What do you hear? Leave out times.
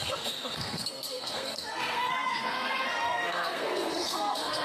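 Spectators talking throughout a high school basketball game in a gym, over a basketball being dribbled on the hardwood court.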